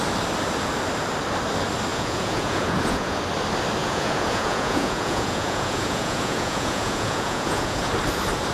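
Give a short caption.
Steady rush of airflow over a camera microphone mounted on the wing of a model electric glider in flight. A faint high whine rises and falls a couple of times.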